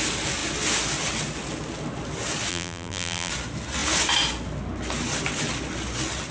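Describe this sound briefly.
Plastic wrapping and paper packaging rustling and crinkling as hands pull them out of a box.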